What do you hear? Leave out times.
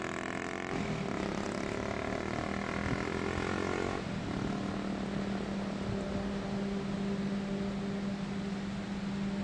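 Steady rush of churning white water across a channel, under a constant low mechanical hum.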